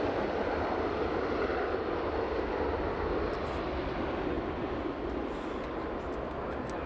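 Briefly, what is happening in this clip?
RAF Tornado GR4 jet, its twin RB199 turbofan engines running as it comes in to land.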